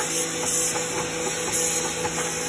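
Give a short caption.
Pressure washer spraying water onto a car's rusty frame rail and engine bay: a steady hiss of spray over a constant hum from the washer's pump, with a few light knocks.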